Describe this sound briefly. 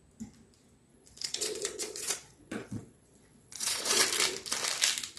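Clear plastic lollipop wrappers crinkling and tearing as they are peeled off hard-candy lollipops, in irregular bursts with short pauses.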